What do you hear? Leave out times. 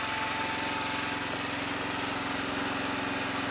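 Small Honda gasoline engine on a tiny-house moving machine running steadily.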